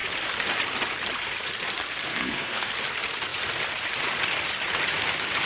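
Clear plastic sheeting crinkling and rustling as it is unfolded and spread out by hand, a dense crackle that goes on without a break.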